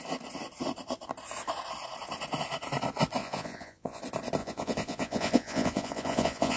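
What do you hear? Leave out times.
Drawing on paper.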